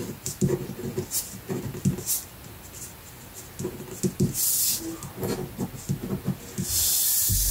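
Pen scratching faintly on paper in short sketching strokes. Near the end there is a longer brushing rustle across the paper with a soft thump.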